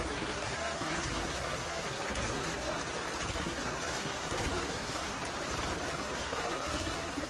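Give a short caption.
Ford 3600 tractor's three-cylinder diesel engine running with a low, regular pulse, mixed with a steady rush of water pouring from a tube-well pipe into a concrete tank.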